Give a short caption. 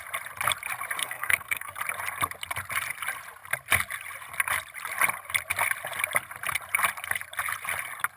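Water splashing and gurgling continuously against a camera held at the waterline while paddling, a close, crackling wash with no steady tone.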